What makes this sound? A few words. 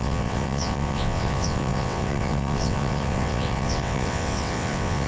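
dog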